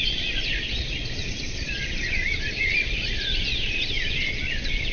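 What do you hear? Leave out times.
Many songbirds singing at once, a dense mix of short high chirps and trills, over a steady low rumble.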